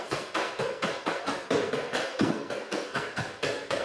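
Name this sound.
rolling pin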